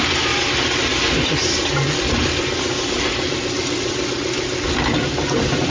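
Asparagus sizzling in a hot frying pan, with three knocks of silicone-tipped tongs against the pan near the end as the spears are turned.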